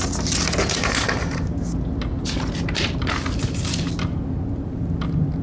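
Paper rustling as the pages of a small notebook are handled and leafed through, with scattered soft clicks and one sharper click about three seconds in, over a faint steady low hum.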